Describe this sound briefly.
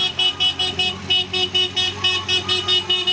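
Several car horns sounding together from a passing convoy of vehicles: held blasts that start suddenly.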